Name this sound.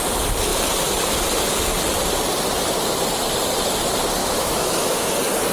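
stream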